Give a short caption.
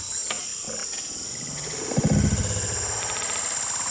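Steady high-pitched insect chorus of the flooded forest, pulsing slowly.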